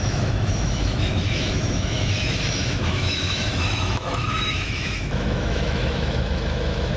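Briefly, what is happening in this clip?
Freight train rolling by: autorack cars rumbling and clattering along the rails.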